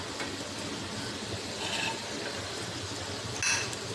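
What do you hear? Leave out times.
Semolina dough balls deep-frying in hot oil, a steady sizzle.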